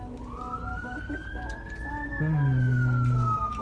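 Emergency vehicle siren wailing: one slow rise in pitch over about two seconds, then a slow fall.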